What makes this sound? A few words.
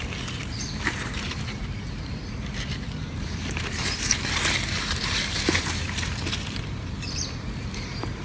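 rustling leaves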